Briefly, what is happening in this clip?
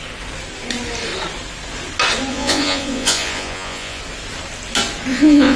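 Spatula scraping and knocking against a steel wok while stir-frying vegetables.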